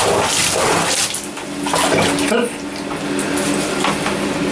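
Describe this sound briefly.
Water splashing and sloshing in a plastic tub as a hand and small aquarium net sweep through it to catch small fish.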